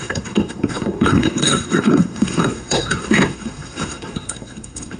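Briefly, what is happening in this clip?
Steel jig plates being handled and fitted around an anti-roll bar and drop link: irregular metallic clinks and knocks.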